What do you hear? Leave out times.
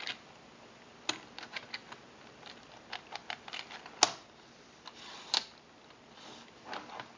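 Plastic Rubik's-type puzzle cubes being turned and handled, their layers clicking and clacking in irregular runs, with a few sharper, louder snaps.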